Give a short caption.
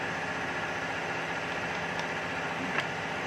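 An engine idling, a steady even hum, with a few light metallic clicks from hands and tools working in the engine bay.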